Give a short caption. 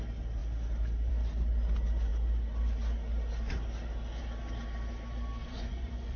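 Heavy diesel tractor engine idling, a steady low rumble.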